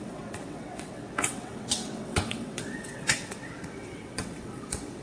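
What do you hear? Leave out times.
Sticky slime with foam beads mixed in, pressed and kneaded flat by hand, giving irregular small sharp clicks and pops.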